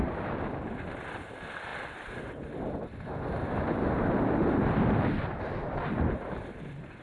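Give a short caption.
Wind rushing over an action camera's microphone while skiing downhill, mixed with skis scraping and hissing over packed, groomed snow.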